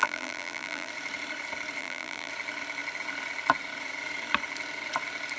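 KitchenAid stand mixer running its meat grinder attachment, a steady motor whine, with four sharp knocks as the wooden plunger is pushed down the feed tube; the loudest knock comes a little past halfway. The grinder has not yet taken hold of the oversized piece of turkey, so nothing is coming out.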